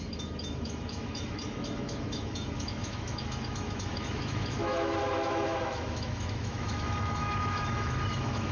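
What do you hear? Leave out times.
Lead diesel locomotive of an approaching BNSF intermodal freight train sounding its multi-chime air horn in the grade-crossing pattern: long, long, short, long. The low rumble of the locomotives' engines grows steadily louder as the train nears.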